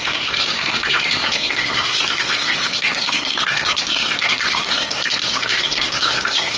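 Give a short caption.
Stream of water falling and splashing steadily onto a small homemade water turbine, with a dense patter of drips. The water is spinning the turbine, which is generating a small voltage.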